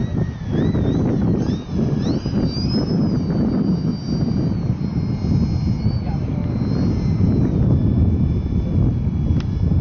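Radio-controlled model airplane flying overhead, its motor and propeller whine rising and falling in pitch as the throttle changes, over steady wind rumble on the microphone.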